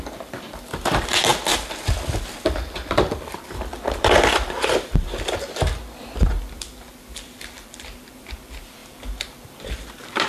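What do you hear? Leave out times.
Sealed trading-card hobby boxes and wrapped card packs being handled and stacked on a table: wrappers rustling, cardboard sliding and knocking, in irregular bursts with sharp clicks between.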